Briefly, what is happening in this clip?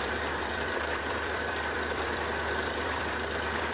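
Truck-mounted borewell drilling rig running at work: a loud, steady mechanical drone from its engine and compressor, with a constant noisy rush over a low hum.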